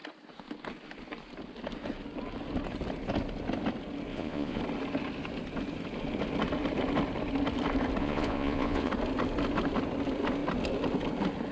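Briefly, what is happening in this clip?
Mountain bike riding along a rough singletrack: tyres rolling over gravel with many small rattles and knocks.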